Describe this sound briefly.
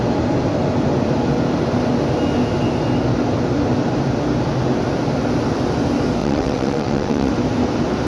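A stationary KTX-Sancheon high-speed train's power car is running its onboard ventilation and auxiliary equipment, giving a steady, loud mechanical hum as the train stands waiting to depart.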